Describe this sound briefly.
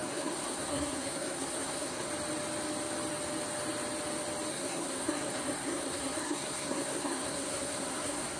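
Steady hiss of a TIG welding arc running an automatic weld on 6 mm steel, fed by a MultiPro TIG 220AD G-JBT inverter welder, with a steady hum tone underneath.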